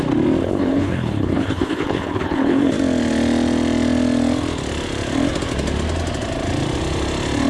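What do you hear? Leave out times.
Dirt bike engine running under a rider's throttle on a trail, its revs rising and falling.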